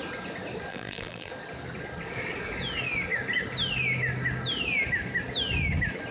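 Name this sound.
cicada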